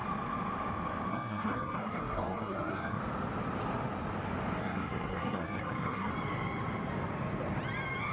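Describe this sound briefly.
Gerstlauer Euro-Fighter steel roller coaster train running along its track overhead, a steady roar carrying a sustained whining tone, echoing in a large hall, with voices of riders and onlookers mixed in.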